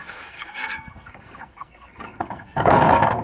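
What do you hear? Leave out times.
A flock of young white meat chickens in a pasture shelter clucking and cheeping steadily. Scattered knocks of feed-scoop and shelter handling come through.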